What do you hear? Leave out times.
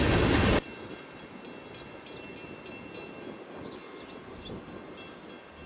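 A train running on the rails, its chime horn sounding several blasts over the steady rumble and wheel clatter.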